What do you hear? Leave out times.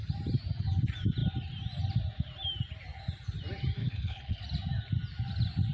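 Several birds chirping and trilling in short high calls throughout.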